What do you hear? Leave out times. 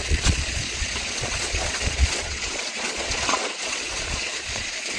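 Dry earth being sifted through a round hand sieve, grains pattering down onto a plastic sheet in a steady trickling hiss.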